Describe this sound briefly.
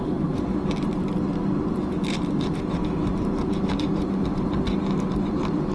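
Fillet knife slicing along a white crappie's back beside the dorsal fin, giving scattered soft clicks and scratches as the blade works through flesh and scales toward the rib bones. A steady low hum runs underneath.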